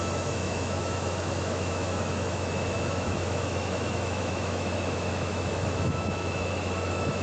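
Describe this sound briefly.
Diesel passenger train standing at the platform, giving a steady low hum with a thin, steady high whine over it, from its idling engine and coach air-conditioning.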